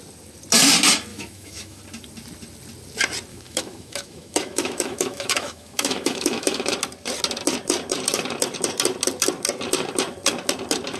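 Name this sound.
ladle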